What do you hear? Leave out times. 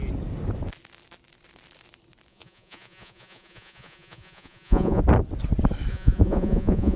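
Wind rumbling and buffeting on an action camera's microphone over open water.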